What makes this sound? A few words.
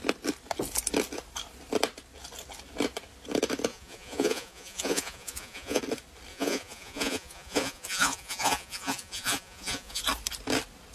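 ice chewing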